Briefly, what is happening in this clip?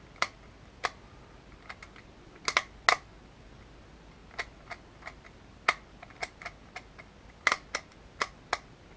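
Custom magnetic Rubik's Clock being worked by hand during a solve.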